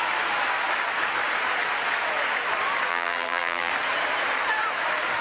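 Crowd applauding steadily, with a few faint voices calling out over the clapping.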